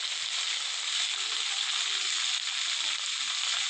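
Sliced onions freshly added to hot oil in a kadhai, sizzling with a loud, steady hiss.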